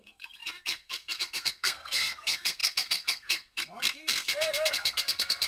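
Penned poultry calling in loud, rapid, harsh repeated notes, several a second. The calls are sparse at first and become a dense chatter about one and a half seconds in.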